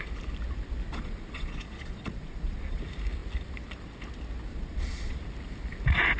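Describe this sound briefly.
Small rowing boat worked Venetian-style with one long oar: quiet water and oar sounds.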